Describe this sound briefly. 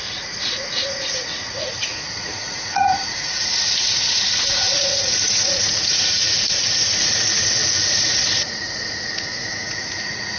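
Egg frying in butter in a de Buyer aluminium non-stick frying pan, with a few clinks first.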